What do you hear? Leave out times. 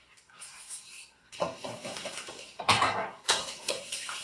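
Wire whisk beating eggs and melted butter in a mixing bowl, its wires clicking and clattering against the bowl.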